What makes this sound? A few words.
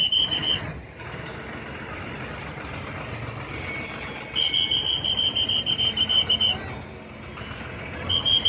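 bus horn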